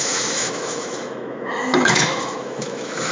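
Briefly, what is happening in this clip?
Fast back-and-forth scrubbing on the rim of a stainless steel sink drain, a rasping rub in quick even strokes broken by short pauses.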